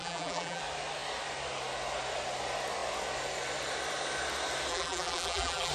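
HO scale model trains running on track: a steady whir of the locomotive motors with a low hum and the rumble of wheels on rail, the hum getting a little stronger near the end.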